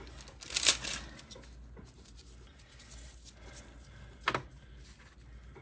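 Gloved hands handling craft supplies on a paper-covered table: a short rustle about a second in, then a single sharp click a little past four seconds.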